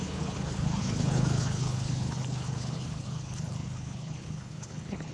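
Steady low engine-like hum, swelling for a second or so about a second in and then easing off, with a few faint clicks near the end.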